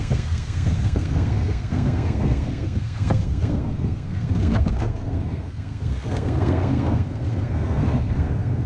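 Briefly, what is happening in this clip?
Plastic kayak being dragged up a shallow creek by a wading person: water splashing and sloshing around the hull and legs over a heavy low rumble.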